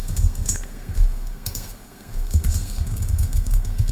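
Typing on a computer keyboard: a run of quick, irregular keystrokes entering a password, with a brief lull about halfway through.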